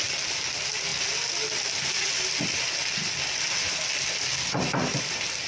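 Steady sizzling hiss of food frying in oil on the stove, with short bits of a woman's voice near the end.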